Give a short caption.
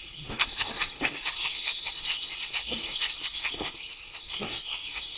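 Outdoor ambience of small birds chirping.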